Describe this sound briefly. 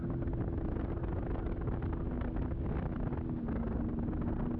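Sea-Doo personal watercraft engine running steadily under way.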